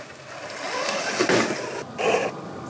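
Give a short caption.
Whine of a 1/8-scale RC crawler's 550 brushed motor and geared drivetrain, its pitch rising and falling with the throttle as the truck crawls over rock.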